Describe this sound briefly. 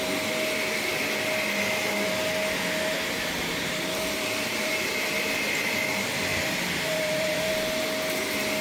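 Stick vacuum cleaner running on carpet: a steady motor whine over the rush of air, as the head is pushed back and forth.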